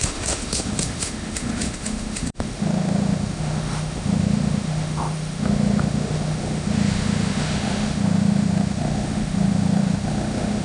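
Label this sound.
cat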